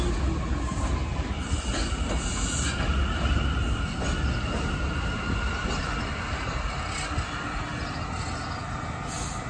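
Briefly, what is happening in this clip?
New York City Subway A train pulling out and away along the platform.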